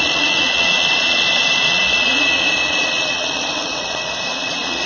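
Tronxy FDM 3D printer running: its cooling fans give a steady hiss with a high steady whine, while the stepper motors hum in low tones that rise, hold and drop away as the print head moves, twice over with a third starting near the end.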